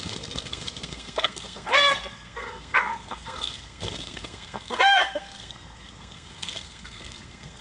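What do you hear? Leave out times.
Chickens clucking.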